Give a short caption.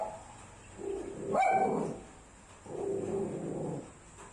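A dog giving guard barks.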